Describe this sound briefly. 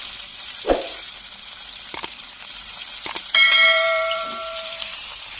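Fish steaks sizzling as they fry in oil in an iron pan, a steady hiss.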